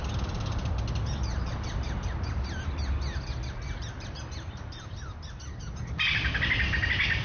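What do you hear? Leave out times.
Nature ambience of birds chirping over a steady low rumble and a steady high hiss.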